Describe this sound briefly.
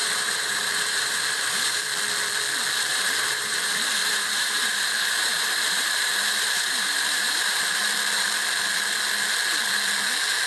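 CNC router spindle running at a steady high whine while its fine engraving bit cuts letters into painted wood.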